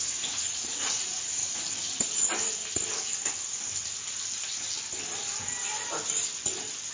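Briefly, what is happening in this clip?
Chopped onion and whole spices sizzling steadily in hot oil in a metal kadai, with a spatula scraping and knocking against the pan now and then as it is stirred.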